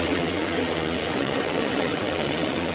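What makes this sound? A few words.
hobbing machine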